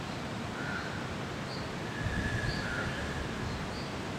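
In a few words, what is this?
birds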